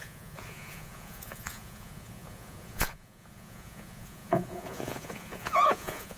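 A single sharp click about two and a half seconds in, then a few short, pitched bird calls near the end.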